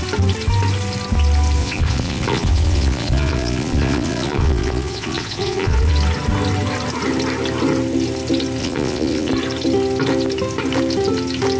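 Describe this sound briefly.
Minced garlic sizzling in hot cooking oil in a metal pan, with a spatula stirring and scraping against the pan in frequent short clicks.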